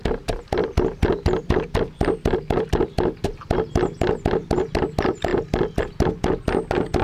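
Wooden pestle pounding chilies in a wooden mortar: quick, even knocks of wood on wood, about five a second, crushing the chilies and salt into a paste.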